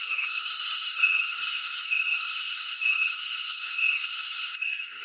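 Cicadas calling: a steady, high buzz with a slight pulse that cuts off suddenly about four and a half seconds in. A short high note repeats about once a second throughout and carries on after the buzz stops.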